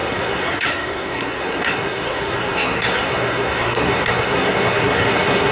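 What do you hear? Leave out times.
A metal spoon clinking against a glass baking dish while basting a roast pork loin with its sauce.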